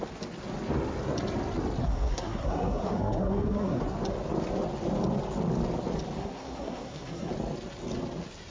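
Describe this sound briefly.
Thunderstorm on a film soundtrack.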